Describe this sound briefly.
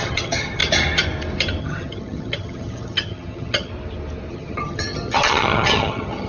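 Irregular light metallic ticks and taps from work on a steel box-section roof-frame joint.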